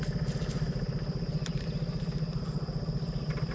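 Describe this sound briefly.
Outboard motor of a fishing boat running steadily, with an even low pulsing beat that does not change.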